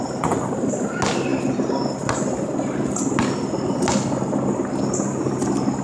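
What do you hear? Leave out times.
A basketball bouncing on an asphalt court and striking the hoop.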